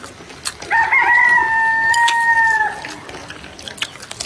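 A rooster crowing once: one long held call of about two seconds, starting about a second in. A few sharp clicks are heard around it.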